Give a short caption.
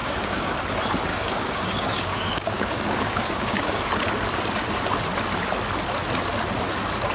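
Shallow rocky river flowing steadily over stones: an even, continuous rush of water.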